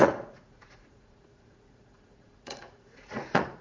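Handling and knocking noises: a loud, short scuffing rush at the start, then quiet, then a few short knocks and a sharp click near the end.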